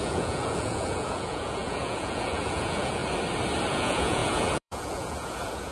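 Steady rushing of water as waves break across an artificial wave pool. The sound drops out for an instant about four and a half seconds in and comes back a little quieter.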